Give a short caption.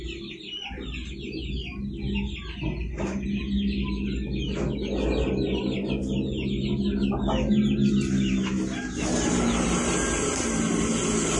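Chickens clucking.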